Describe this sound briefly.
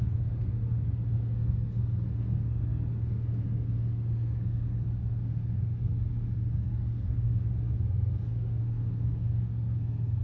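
Boeing 777 jet engines at takeoff thrust, heard inside the cabin as a steady low roar with a deep hum and a few faint steady tones, while the airliner lifts off and climbs.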